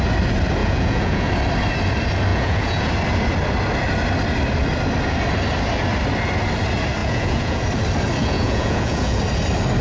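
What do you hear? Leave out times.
Freight train of Herzog open-top hopper cars rolling steadily past: continuous rumble of steel wheels on the rails, with a faint high squeal from the wheels.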